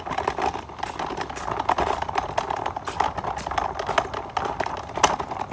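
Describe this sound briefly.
Footsteps on brick paving: a steady run of light, irregular clicks and scuffs as the walker moves along.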